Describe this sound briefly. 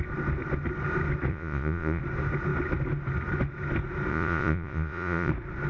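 Speedboat engine running steadily at high speed, with wind buffeting the bow-mounted camera's microphone and frequent thumps from the hull on the water.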